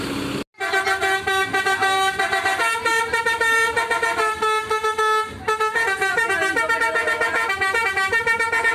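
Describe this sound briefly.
Indonesian bus 'telolet' horn, a set of multi-tone air horns, playing a tune of quick stepped notes.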